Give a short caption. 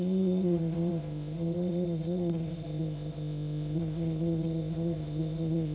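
TBS Discovery quadcopter's electric motors and propellers buzzing at a steady pitch, heard from the camera on board.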